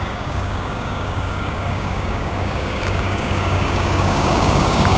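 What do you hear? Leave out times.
Motor vehicle running, a steady engine hum with road noise.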